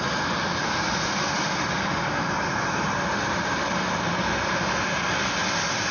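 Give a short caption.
Boeing 737's CFM56 jet engines running at taxi power as the airliner taxis in, growing steadily louder as it comes closer.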